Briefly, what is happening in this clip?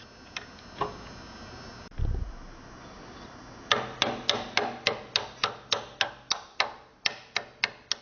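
Rapid hammer blows on a screwdriver, metal on metal, driving out the leaking tine-shaft seal of a Troy-Bilt tiller.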